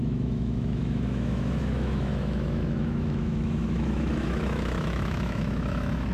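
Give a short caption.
ATV engines: one running steadily close by throughout.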